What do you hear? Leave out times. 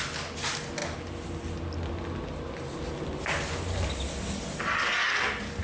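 Handling noises of a long plastic LED light tube being lifted and set down.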